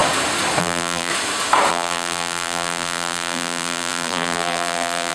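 Horizontal band sawmill line running, a steady noise with three sharp knocks about two seconds apart. A short steady tone comes in near the end.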